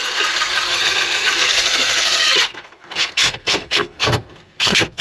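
Cordless drill driving a 1¼-inch self-tapping screw into the truck's dash panel: one long run of nearly three seconds, then a string of short trigger bursts as the screw is snugged down.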